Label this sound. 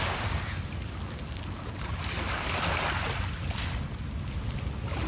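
waves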